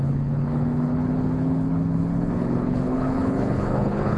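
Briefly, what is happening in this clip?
A 1988 Lamborghini Countach replica's engine, heard from inside the cabin on a test drive after its injector seals were repaired.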